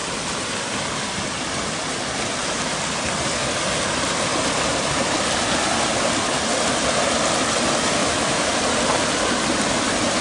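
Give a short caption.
Rushing water of a shallow, boulder-strewn river running over rapids: a steady rush that grows louder as the river comes near.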